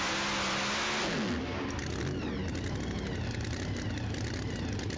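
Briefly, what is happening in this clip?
Two-wheel-drive pulling truck's engine at full throttle, its pitch climbing as it drags the weight-transfer sled down the track.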